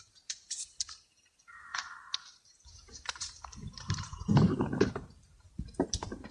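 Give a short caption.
Cattle grazing and walking on a dry, stony hillside: faint, scattered clicks and crunches, with bursts of low rumble in between.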